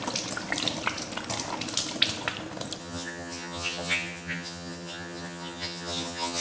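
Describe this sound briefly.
Tap water running and splashing over hands being rubbed together under the stream, a steady rush broken by many small splashes.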